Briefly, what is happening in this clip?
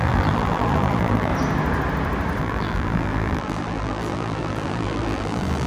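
Road traffic noise.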